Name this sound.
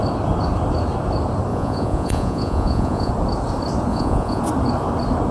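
insect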